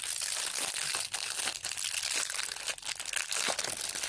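Clear plastic wrapping around a three-pack of mini perfume spray bottles crinkling as it is handled, a run of irregular crackles.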